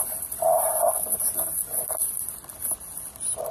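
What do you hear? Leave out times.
Paper and cardboard being handled as a small cardboard box is unpacked: soft rustling of a paper sleeve being pulled out, with scattered light taps and clicks.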